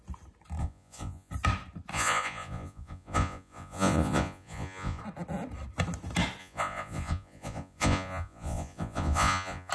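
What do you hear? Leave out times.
Small homemade flat-blade can opener punching and cutting around the rim of a tin can lid in short levering strokes.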